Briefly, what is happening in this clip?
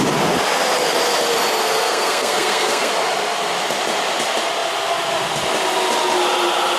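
Seibu 30000 series electric train pulling into the station and slowing.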